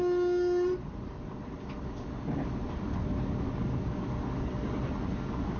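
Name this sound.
train horn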